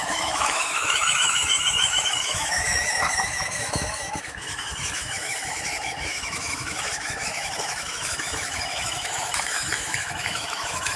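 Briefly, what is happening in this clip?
MN99S 4WD RC car's electric motor and gears whining as it drives on asphalt, the whine rising and falling in pitch as it speeds up and slows, over the hiss of its small tyres on the pavement.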